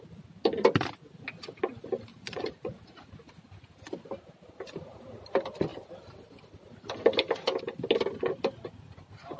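Irregular clicks and rustling from car wiring-harness wires and plastic connectors being handled and pulled apart by hand. The sounds come in short clusters with gaps of near quiet between them.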